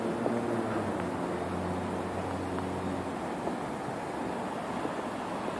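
Steady outdoor city background noise: a low hum of distant traffic that fades a little over halfway through, over a light rushing haze.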